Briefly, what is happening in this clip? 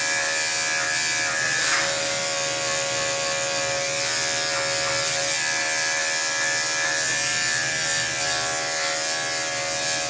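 Corded electric dog clipper with a guard comb running at a steady hum as it is pushed through a thick, fine coat.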